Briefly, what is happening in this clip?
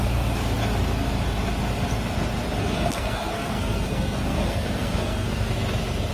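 Off-road vehicle driving slowly over a rough dirt road: the engine runs steadily under road noise.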